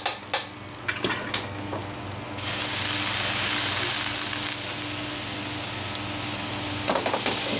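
A few sharp metal clinks, then, about two and a half seconds in, a loud sizzle starts suddenly as food goes into a hot oiled wok, and it keeps frying steadily. A steady low hum runs underneath.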